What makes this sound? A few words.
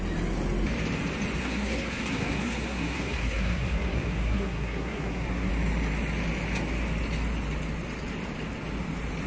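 truck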